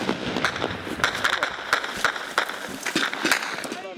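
Gunfire in a firefight: a sharp bang at the very start, then many irregular, overlapping shots.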